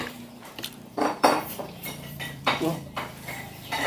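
A few short clinks and knocks of a plate and tableware on a table as someone eats rice and fried fish by hand, over a low steady hum.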